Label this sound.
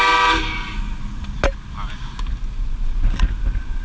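train horn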